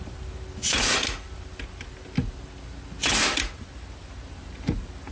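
Nail gun firing three times, about two and a half seconds apart, driving nails through the box's side panel into its bottom. A couple of faint clicks fall between the shots.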